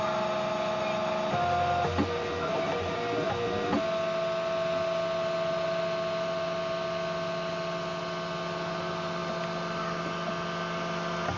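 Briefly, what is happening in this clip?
Homemade 3D printer's stepper motors whining in steady tones that shift pitch in steps as the print head moves slowly over the last layers.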